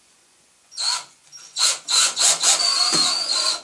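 Cordless drill driving a screw through a metal shower-door wall channel into a wall anchor: a short burst about a second in, then a longer pulsing run with a high whine from about two seconds on. The screw is run gently so as not to over-torque it and pull the anchor out.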